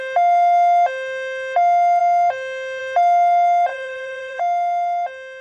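Two-tone hi-lo emergency siren, switching back and forth between a higher and a lower note about every seven-tenths of a second, fading down near the end.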